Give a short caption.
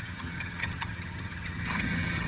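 ATV engine running as the quad is ridden slowly over a rough forest trail.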